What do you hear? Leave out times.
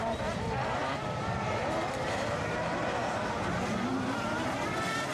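Several autocross race cars racing on a dirt track, their engines revving up and down at once, with pitches rising and falling as they accelerate and shift.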